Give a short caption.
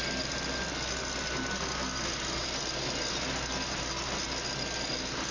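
Belarus 800-series tractor's diesel engine running steadily under load, heard from inside the cab while it pulls a seed drill across a field.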